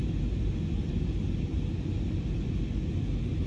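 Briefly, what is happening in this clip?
Steady cabin noise of a jet airliner in flight, the even rumble of engines and airflow heard from inside the cabin, with a faint steady hum over it.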